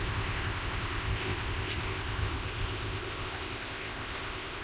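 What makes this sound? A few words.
ambient noise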